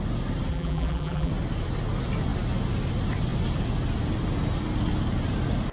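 Steady low outdoor rumble of city ambience, like distant road traffic. It breaks off briefly near the end.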